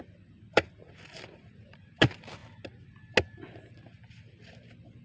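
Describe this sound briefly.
Bolo machete chopping into a young coconut's husk: about six sharp chops at uneven intervals, four of them loud.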